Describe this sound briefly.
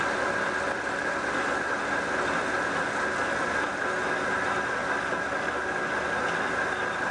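Metal-cutting band saw running.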